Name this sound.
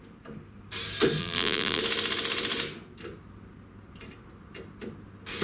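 impact driver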